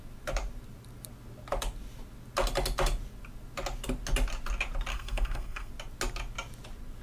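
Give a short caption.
Typing on a computer keyboard: irregular runs of keystrokes with short pauses in between.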